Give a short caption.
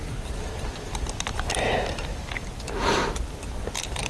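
Scattered light metallic clicks and taps of climbing gear, carabiners and quickdraws on the harness.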